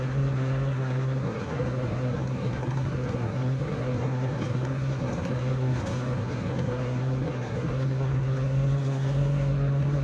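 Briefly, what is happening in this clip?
Old truck's engine running under load, heard from inside the cab while driving a rough, muddy off-road track.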